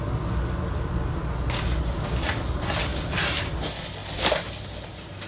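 Plastic cling film rustling and crinkling in uneven bursts as it is wrapped around a ball of dough, starting about one and a half seconds in.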